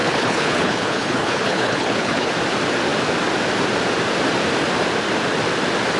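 Steady rushing of a mountain stream's water, an even continuous wash with no breaks.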